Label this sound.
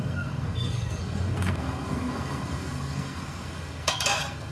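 pot lid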